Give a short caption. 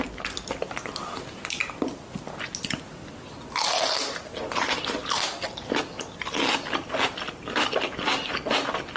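Biting into raw cucumber sticks and chewing them.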